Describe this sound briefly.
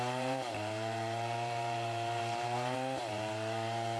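Large two-stroke Stihl MS720 chainsaw ripping lengthwise through an oak log at full throttle.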